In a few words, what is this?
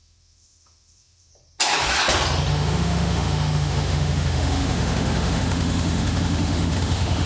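motorcycle engine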